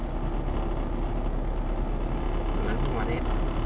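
Steady low road and engine noise inside a moving car's cabin at about 50 km/h, with faint voices about three seconds in.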